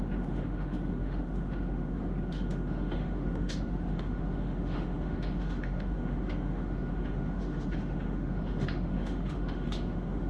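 A person eating by hand: faint chewing with scattered small, irregular mouth and finger clicks, over a steady low hum.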